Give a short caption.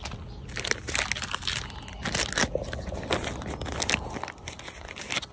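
Thin plastic bag crinkling and rustling in irregular crackles as a CDI ignition module is worked out of it by hand.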